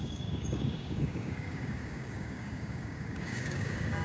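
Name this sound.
traffic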